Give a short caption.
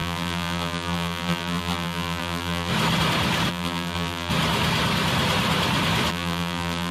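Homemade magnet-driven crankshaft machine, powered by a small 12-volt electric motor, running steadily with a continuous mechanical whir.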